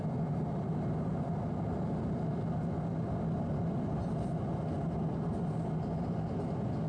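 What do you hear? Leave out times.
Steady cabin noise inside a Boeing 777-300ER at cruise: the drone of its GE90-115B turbofan engines blended with the rush of air along the fuselage, heard from a window seat.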